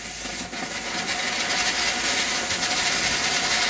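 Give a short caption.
Lesli Vegas Volcano's cone fountain firework burning: its spark spray hisses, swelling to a loud steady rush.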